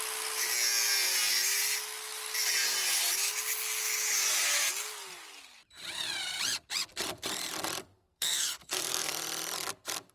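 DeWalt angle grinder cutting through metal wire, its motor tone wavering as it bites and eases off, for about five and a half seconds. Then a DeWalt DCF885 impact driver runs in several short trigger bursts, driving screws into a steel door hinge, each burst rising in pitch as the motor spins up.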